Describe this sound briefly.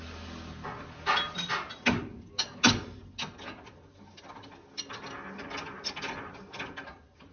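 Metal parts and tools being handled and knocked together at a lathe: irregular clicks, clanks and rattles.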